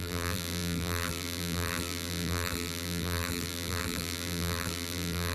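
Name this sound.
motorcycle exhaust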